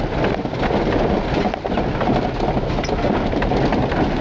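Cab noise of a 4x4 driving over a rough, unsurfaced green lane: a loud, steady rumble of engine and tyres, with frequent small knocks and rattles from the jolting body.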